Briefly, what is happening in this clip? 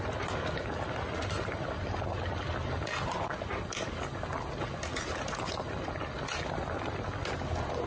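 A pot of sour curry bubbling at a rolling boil.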